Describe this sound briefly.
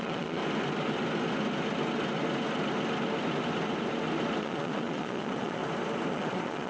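1941 Chris-Craft Model 112's inboard engine idling steadily.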